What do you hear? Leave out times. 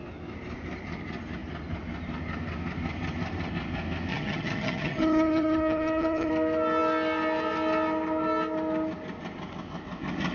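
Indian Railways WDG3A diesel-electric locomotive with its ALCO-design 16-cylinder engine working under load, its chugging growing louder as it approaches.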